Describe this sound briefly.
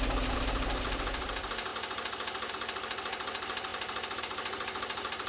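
Narrow-gauge diesel locomotive's engine idling with a steady low throb.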